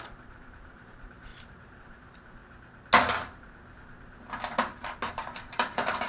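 Unwrapping packaging by hand: one sharp click a little before the middle, then a quick run of small clicks and crackles near the end, as a plastic-wrapped item is worked open with a razor blade.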